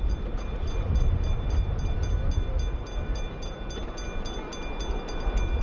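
A ride-on miniature train running along its track, heard from aboard: a heavy low rumble with a rapid, even clicking of the wheels at about four clicks a second.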